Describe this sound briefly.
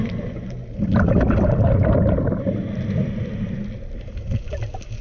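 Scuba diver breathing through a regulator.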